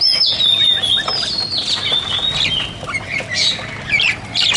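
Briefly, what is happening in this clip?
A feeding flock of chestnut-tailed starlings chattering.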